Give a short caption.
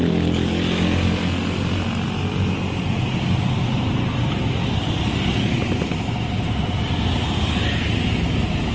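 Steady road traffic of cars and motorcycles passing along a busy road, engines running.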